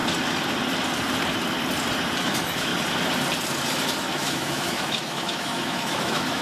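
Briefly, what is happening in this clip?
Large hydraulic demolition excavator's diesel engine running steadily under load while its demolition jaw works a building, with scattered small cracks and knocks of breaking material and rubble.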